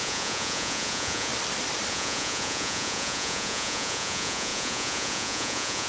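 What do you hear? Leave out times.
Steady, even rush of running water at the pond, without change or break.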